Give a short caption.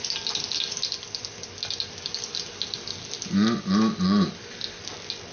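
Pack rat meat frying in hot grease in a cast-iron skillet: a hissing sizzle full of fine pops that thins out as it goes. The sizzle dying down is the sign that the water is cooked out and the meat is done through.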